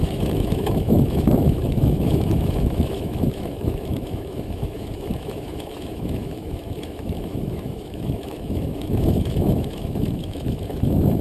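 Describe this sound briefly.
Mountain bike rolling fast over a dirt forest road: a rough rumble of tyres on gravel and rattling from the bike, mixed with wind buffeting the microphone.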